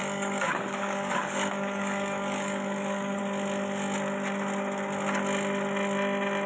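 JG125 multifunction chopper driven by a 2 hp electric motor, running with a steady hum. Short crackling bursts about half a second and one and a half seconds in, as material goes through the cutter.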